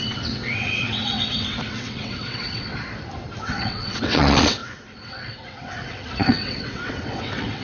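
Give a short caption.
Outdoor birdsong.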